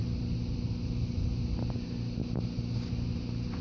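A steady low hum with a faint wash of wind, broken once about two and a half seconds in by a brief higher-pitched sound.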